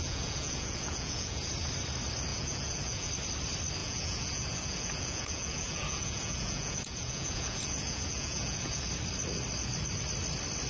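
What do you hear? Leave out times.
Steady chorus of night insects, a continuous high trilling like crickets.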